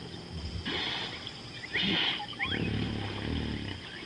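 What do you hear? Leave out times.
Outdoor bush soundscape: many short bird chirps scattered over a steady, high insect hum.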